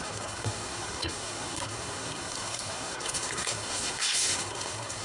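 Paper and card being handled on a tabletop: a few light taps about a half, one and one and a half seconds in, then a short papery rustle about four seconds in, over a faint low hum.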